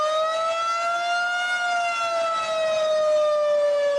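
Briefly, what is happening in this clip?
Federal Signal 2001-SRN rotating electromechanical outdoor warning siren sounding the attack signal used for a tornado warning, here as a test.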